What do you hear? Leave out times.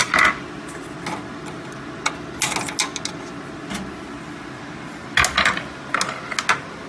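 Scattered sharp metallic clicks and scrapes from a screwdriver prying a coin-cell CMOS battery out of its motherboard holder.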